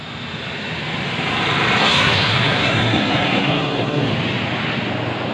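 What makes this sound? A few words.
vehicle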